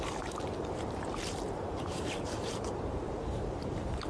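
A knife scraping and slicing through narwhal blubber in short strokes, over a steady rushing background noise. A single sharp click near the end.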